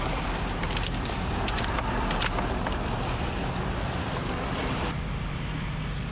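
Four Yamaha 300 outboard motors running steadily, mixed with churning wake water and wind on the microphone. The rushing hiss cuts off abruptly about five seconds in, while the engine hum carries on.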